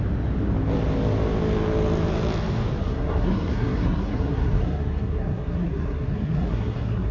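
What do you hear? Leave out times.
Steady wind rush on the microphone of a moving bicycle, mixed with road traffic.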